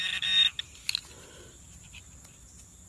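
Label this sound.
pinpointer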